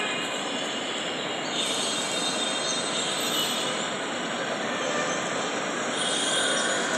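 Steady rushing noise with faint high whistling tones running through it.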